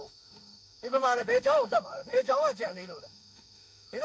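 A steady, high-pitched insect drone from crickets or cicadas runs without a break, heard most clearly in the pauses before and after a stretch of a man talking.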